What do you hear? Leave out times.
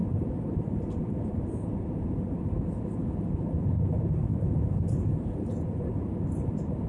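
Steady low rumble of cabin noise inside an Airbus A320-family airliner in cruise above the clouds: engine and airflow noise carried through the fuselage, with a faint steady hum.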